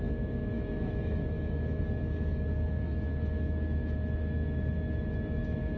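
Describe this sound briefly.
Airbus A320 jet engines and airflow heard inside the cabin in flight: a steady deep rumble with a constant high whine and a lower hum over it.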